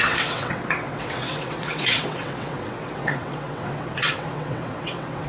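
Thin cardboard jigsaw pieces being picked up and set down on a cloth: a few faint, irregular clicks and taps, the loudest just after the start.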